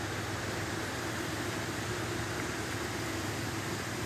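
A steady, low mechanical hum over a constant hiss, even throughout with no sharp impacts and no shots.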